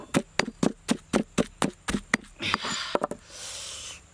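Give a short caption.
Stone pestle pounding chili paste in a stone mortar.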